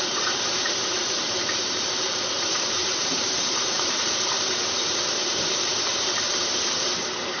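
Butterfly-sliced tilapia frying in hot oil, a steady loud hiss that drops to a quieter sizzle about seven seconds in.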